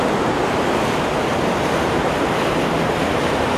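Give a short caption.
Water washing and splashing steadily, with wind on the microphone.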